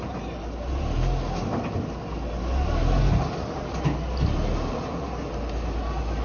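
Crawler bulldozer's diesel engine running under load as the machine drives up onto a lowbed trailer, its rumble swelling twice, with a couple of knocks from the tracks and trailer about four seconds in. The engine settles to a steadier low hum near the end.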